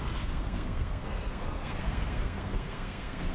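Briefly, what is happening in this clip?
Wind buffeting a microphone on the roof of a moving car, over the steady low rumble of the car driving along a rough, wet lane.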